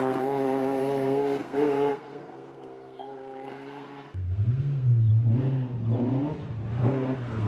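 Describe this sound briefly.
Opel Kadett GSi rally car's engine revving hard, its pitch climbing and dropping through gear changes as the car drives flat out past the camera several times.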